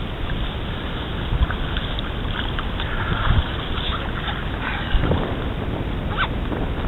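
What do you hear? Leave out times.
Steady wind rumble on the microphone over small splashes and lapping of river water as a landing net with a salmon in it is handled at the water's edge.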